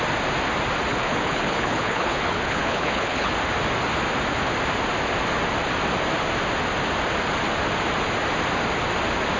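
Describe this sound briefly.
Loud, steady static hiss that cuts in abruptly and runs on unchanged, with no speech or other sound over it.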